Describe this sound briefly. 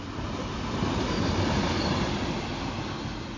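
A 201 Class diesel locomotive passes through the station.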